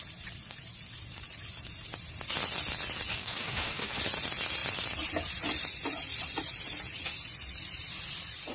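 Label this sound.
frying food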